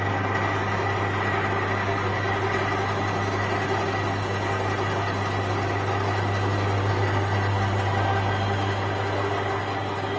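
Electric motor and chain drive of a profile pipe bender running steadily with a hum while its rollers bend a steel strip into an arc.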